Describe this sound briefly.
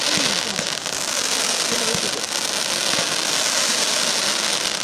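Ground-fired fireworks shooting up streams of sparks, hissing with a dense, continuous crackle and many scattered sharp pops.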